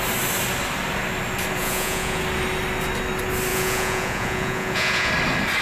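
Steady hum and hiss of coating-plant machinery running, with a faint steady tone underneath. About four and a half seconds in, a louder rushing hiss starts and comes and goes.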